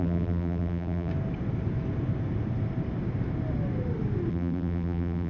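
Cabin noise of a Boeing 777-300ER in the climb: the loud, steady rumble of its GE90-115B engines and the airflow. A thin whine rides over it and glides down in pitch a little past halfway.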